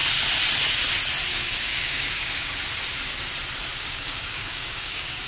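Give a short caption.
KATO N-gauge 500 series Shinkansen model train running on its track, making a steady rushing hiss.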